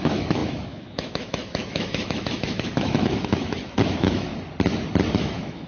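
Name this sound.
fireworks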